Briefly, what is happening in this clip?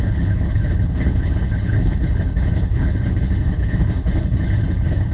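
Small-block Chevy 350 V8 idling steadily on a cold start through Flowmaster 40 series mufflers on a true dual exhaust with shorty headers and an X-pipe. The idle stays high, around 900 rpm, and will not come down.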